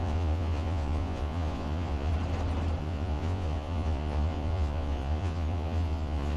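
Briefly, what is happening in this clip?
Scania Omnicity double-decker bus heard from inside while it runs at a steady speed: its Scania DC09 9-litre five-cylinder diesel gives a steady low drone, with road and tyre noise and a few light clicks from the interior.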